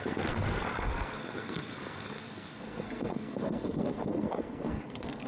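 Fat bike tyres rolling over packed snow and thin ice, crunching and crackling, with wind on the microphone. Near the end, a few short rising-and-falling tones begin.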